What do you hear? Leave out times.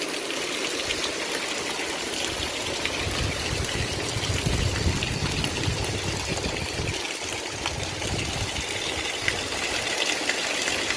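Steady heavy rain falling on wet ground and puddles, an even hiss with no letup.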